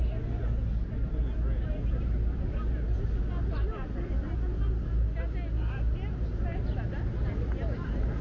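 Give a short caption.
Busy city street sound: passersby talking among themselves over a steady low rumble of traffic.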